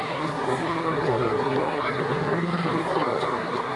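Spectators' voices and shouts around a running track during a hurdles race, over a steady low hum.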